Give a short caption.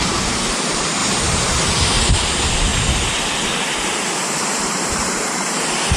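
Wind buffeting the microphone over a steady rushing hiss of open air.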